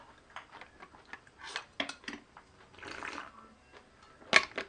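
Eating and drinking at a table: chewing, small clicks of chopsticks against dishes, and a drink from a ceramic bowl. About four and a half seconds in there is one sharp knock, the loudest sound, as the bowl goes down on the table.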